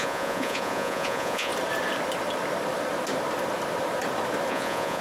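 Five short, sharp clicks, irregularly spaced, from the buttons and knobs of bench test equipment being worked. A faint steady electrical hum runs underneath.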